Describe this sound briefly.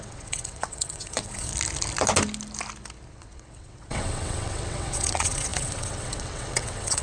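A car tyre rolling over and crushing crunchy objects: many sharp cracks and snaps over a low rumble, breaking off and starting again a few times.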